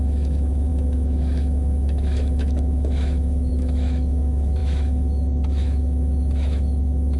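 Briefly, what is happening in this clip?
Flatbed tow truck driving, heard from inside the cab: a loud, steady low engine and road drone.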